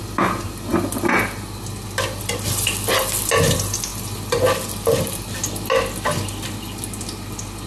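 Whole spices (bay leaves and cinnamon) frying in hot oil in a nonstick pot with a faint sizzle, while a wooden spatula stirs them, knocking and scraping against the pot about once a second.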